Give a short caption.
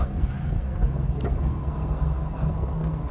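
A low, steady rumble like wind, with faint sustained tones and a few soft clicks over it.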